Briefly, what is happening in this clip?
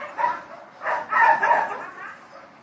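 Dogs barking at a distance in irregular bursts of short barks.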